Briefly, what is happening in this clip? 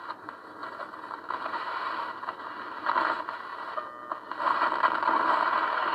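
Hiss and static from a Teac clock radio's small speaker on the AM band, the receiver working again after repair.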